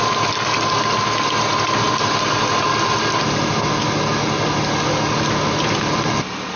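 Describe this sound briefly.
Ragù bubbling in a stainless steel pot on a gas burner while it is stirred with a wooden spoon, with a few light clicks of the spoon against the pot over a steady hum.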